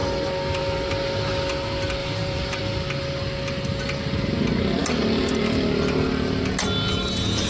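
Vedette eight-rod, eight-hammer chiming clock: the ringing of its chime rods dies away, then the movement whirs, with two sharp clicks about four and a half and six and a half seconds in, between chime phrases.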